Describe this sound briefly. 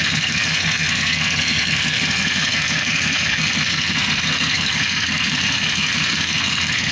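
Freshly rebuilt Excelsior Talisman air-cooled two-stroke twin engine of a Berkeley T60 running steadily at idle with an even, rapid firing rhythm.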